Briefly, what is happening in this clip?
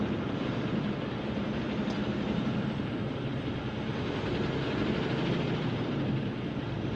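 Steady driving noise heard from inside a vehicle's cabin at freeway speed.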